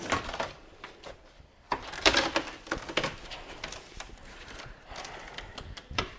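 Scattered knocks and clicks of objects being handled and set down, irregular and unevenly spaced, with a sharper knock about two seconds in.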